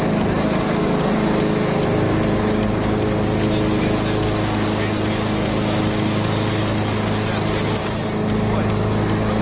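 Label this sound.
lawn mower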